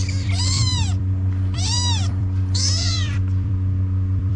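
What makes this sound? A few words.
kitten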